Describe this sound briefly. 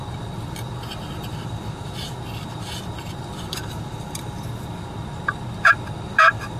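A 'triple threat' pot-style turkey call with a tuner on the bottom, worked with a wooden striker.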